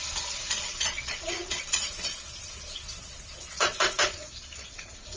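Beaten egg going into hot oil in a metal frying pan and sizzling, with a metal spoon clinking against the metal bowl and pan: a run of quick clinks in the first half, then three sharp taps about three and a half seconds in.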